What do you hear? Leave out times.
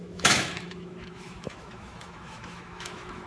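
Light rustles and clicks from a plastic trash bag being carried, over a steady low hum.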